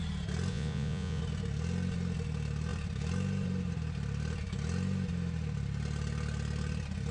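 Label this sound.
car engine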